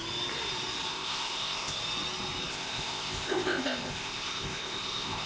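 Electric air pump running steadily to inflate an air mattress, a constant blowing motor noise with a steady high whine.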